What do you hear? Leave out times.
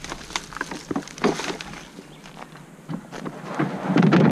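Footsteps and handling noises in dry grass and leaf litter, with small clicks and knocks.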